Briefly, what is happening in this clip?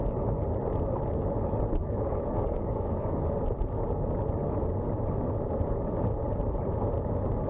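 Steady, muffled rush of wind and road noise from a road bicycle riding fast on wet pavement, as picked up by a bike-mounted camera's microphone.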